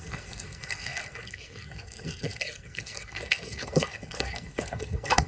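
A pig chewing a strawberry: faint, irregular clicks of its jaws working.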